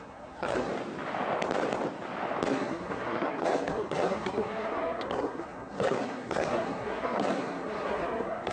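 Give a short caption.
Kamuro Kiss fireworks battery, a 500-gram, 25-shot cake of breaking shells, firing: a rapid string of sharp shot and burst bangs over a continuous rushing noise.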